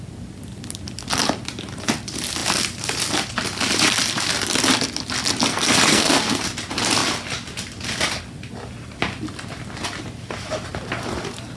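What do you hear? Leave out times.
A large rolled diamond-painting canvas being unrolled and handled.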